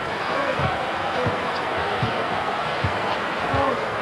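A basketball dribbled on a hardwood court, about five low bounces roughly three-quarters of a second apart, over a steady arena crowd murmur.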